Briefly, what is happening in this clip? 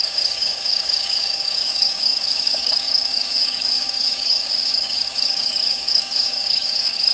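Night insects trilling in a steady, high-pitched chorus.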